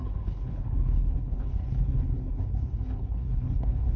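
Steady low rumble of a car being driven, engine and road noise heard inside the cabin.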